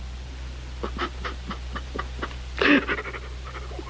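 A man sobbing and catching his breath: a quick run of short, gasping breaths, then a louder voiced sob about three seconds in.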